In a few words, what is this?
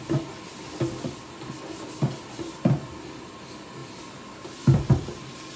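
kitchen sink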